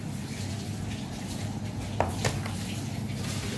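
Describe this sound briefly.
Dried-out rice paper crackling and crinkling in short snaps as hands fold it around spring-roll filling.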